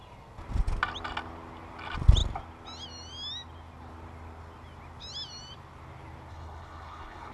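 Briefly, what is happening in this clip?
Small songbirds at a feeder giving short, high chirping calls now and then, some with quick up-and-down pitch slides, over a low steady hum.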